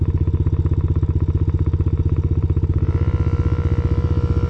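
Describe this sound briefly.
Small Yamaha dirt-bike engines (a TT-R110 and a PW50) running. One idles steadily with a low, even pulse.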